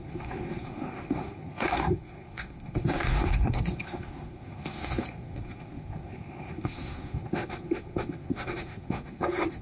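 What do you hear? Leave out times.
Pencil and Sharpie permanent marker writing on paper in many short scratching strokes.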